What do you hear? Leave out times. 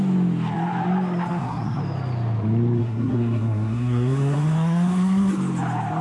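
Subaru Impreza WRX STI's turbocharged boxer four-cylinder engine revving hard, its pitch rising and falling again and again as the throttle is worked. Tyres squeal at times as the car slides through the bends.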